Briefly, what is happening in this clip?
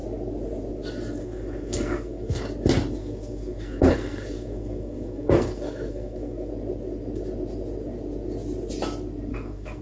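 Hands brushing through flour on a wooden board.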